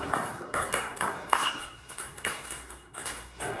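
Table tennis rally: a plastic ball clicking off the bats and bouncing on the table, a sharp click about every half second at an uneven beat.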